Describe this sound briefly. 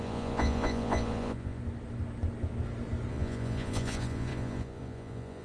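Café machinery humming and whirring steadily at an espresso machine, its pitch and mix changing abruptly several times.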